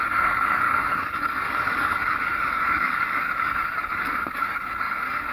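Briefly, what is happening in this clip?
Steady, muffled rush of wind and road noise picked up by a camera on a moving motorcycle, with no clear engine note.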